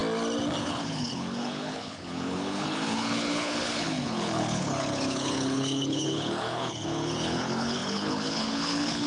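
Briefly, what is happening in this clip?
Supercharged, methanol-fuelled engine of a Holden Commodore ute doing a burnout, revving up and down again and again at high revs. The spinning rear tyres squeal on the pad at times.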